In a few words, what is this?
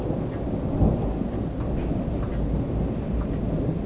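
thunder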